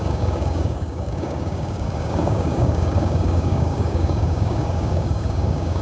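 Bajaj Pulsar 220F's single-cylinder engine running at low revs while the motorcycle moves slowly over a dirt road, a steady low engine note that grows slightly louder about two seconds in.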